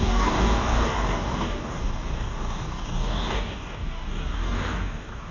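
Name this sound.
bus engine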